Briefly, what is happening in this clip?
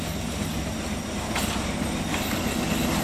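Vietnam Railways D12E diesel locomotive approaching and passing with a freight train, its engine rumble growing louder as it nears. Its horn sounds repeatedly.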